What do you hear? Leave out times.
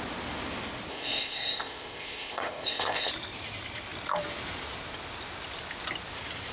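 Camp cookware being handled: a few separate light clinks and knocks of a steel kettle on a small gas stove and a tumbler and its lid.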